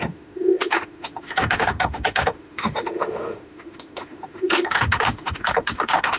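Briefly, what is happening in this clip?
Typing on a computer keyboard.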